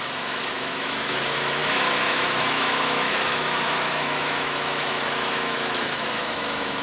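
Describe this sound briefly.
Polaris RZR side-by-side's engine running over a rough trail, its pitch rising and falling with the throttle.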